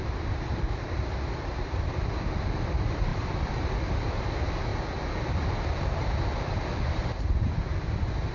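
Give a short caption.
Ocean surf breaking and washing in foam around a rock, under heavy wind noise on the microphone: a steady, loud rumble weighted to the low end.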